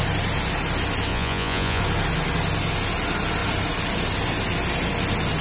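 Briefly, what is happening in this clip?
High-pressure water jet from a wash hose blasting against a haul truck's tyre and undercarriage, a steady hiss and splash, over a steadily running engine.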